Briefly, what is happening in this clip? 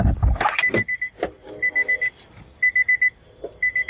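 Car sounds.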